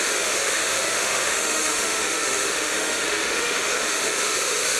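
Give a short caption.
Engine of a tracked swamp machine running steadily under load in mud, its pitch rising and falling slightly.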